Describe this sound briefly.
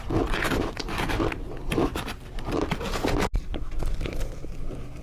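Close-miked crunching and chewing of powdery frozen ice topped with matcha powder: a dense, irregular crackle of small crunches that keeps going with only brief breaks.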